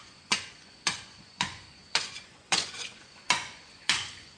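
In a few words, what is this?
tapping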